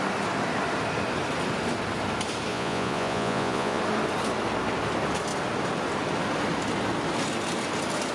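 Steady city traffic noise: an even wash of sound in which no single vehicle stands out.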